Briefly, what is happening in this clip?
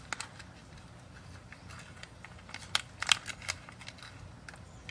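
A cat crunching small Churu Bits treats.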